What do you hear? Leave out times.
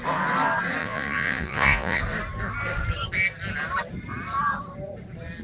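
Several geese honking, a quick run of repeated calls, some overlapping, with a few louder honks.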